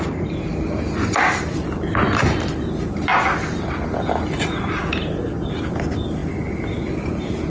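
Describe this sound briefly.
Metal bench scraper trimming pie dough at the rim of a pie plate. Its blade gives a few light clicks and knocks against the plate.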